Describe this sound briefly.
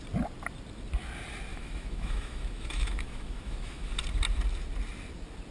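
Wind rumbling on the microphone, with scattered rustles and light water sounds as a landing net with a fish in it is dragged through reeds and grass onto the bank.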